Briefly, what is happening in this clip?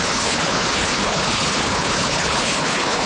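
Small sea waves breaking and their foamy wash running up and back over the sand, with wind buffeting the microphone.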